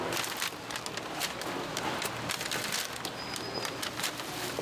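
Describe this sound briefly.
Metal tongs clicking and crisp fried tempura crackling as pieces are picked up and dropped into a paper bag, with the bag's paper rustling: a quick, irregular run of sharp clicks and crackles.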